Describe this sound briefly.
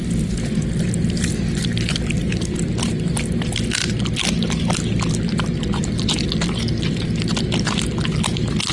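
A dog chewing and crunching a raw chicken quarter on the bone.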